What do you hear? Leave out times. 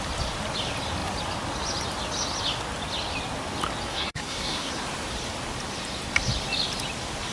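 Outdoor ambience with small birds giving many short, irregular high chirps.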